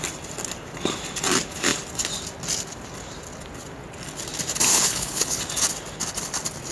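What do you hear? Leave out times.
Boxer dogs' paws crunching and scrabbling on crusted, icy snow as they tug and tussle over a rag, in irregular bursts of crackling crunches.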